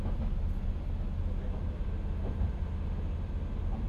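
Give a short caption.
Inside a diesel railcar climbing a grade at about 40 km/h: the Nissan Diesel PE6HT03 six-cylinder diesel engine pulls under load with a steady, deep drone, mixed with the train's running noise.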